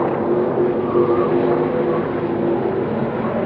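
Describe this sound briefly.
NASCAR Craftsman Truck Series race trucks' V8 engines running at racing speed on a road course, their pitch rising and falling as they brake and accelerate through the corners.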